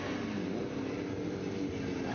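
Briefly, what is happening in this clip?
Several sport motorcycles revving hard during stunt riding, their engine notes rising and falling without a break as the riders throttle through wheelies and stoppies.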